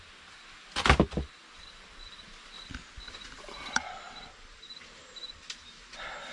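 A burst of knocks and scuffs about half a second in, then an insect chirping in short high notes a few times a second, with a single sharp click midway and soft scuffing near the end.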